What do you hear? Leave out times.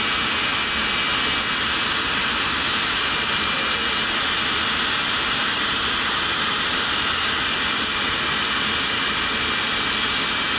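Jet engine mounted on a vintage fire truck, running with a loud, steady rush and a high whine.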